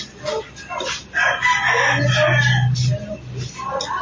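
A drawn-out animal call starting about one and a half seconds in and lasting around two seconds, with a low hum beneath its second half.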